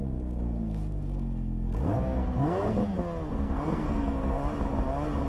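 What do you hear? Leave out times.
Snowmobile engine running hard in deep powder.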